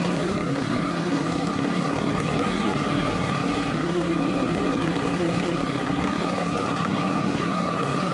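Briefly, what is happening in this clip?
Dirt bike engine running steadily at low revs while climbing a rocky trail.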